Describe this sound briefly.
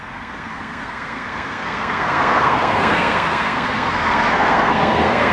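A car driving past on the road.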